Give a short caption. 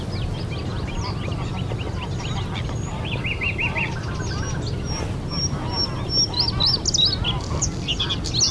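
Several songbirds singing at once, with quick high whistled and trilled phrases.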